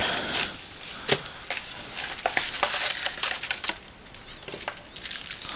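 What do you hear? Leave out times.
Crinkling and rustling of trading-card pack wrappers, with small irregular crackles and clicks, as the packs are handled and taken out of the box.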